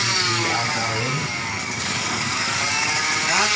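Drag-racing motorcycle engine revved in sharp blips, four quick rises and falls in pitch, dropping back to a fast idle between them.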